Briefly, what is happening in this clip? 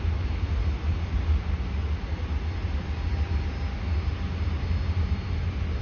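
Steady low rumble of an airliner cabin's background noise inside a Boeing 787-8.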